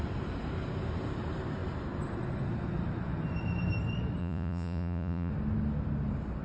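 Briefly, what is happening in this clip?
Steady road traffic on a multi-lane avenue: cars, SUVs and vans passing, their engines and tyres making a constant rush.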